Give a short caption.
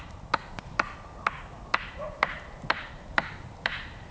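Small hatchet striking wood again and again.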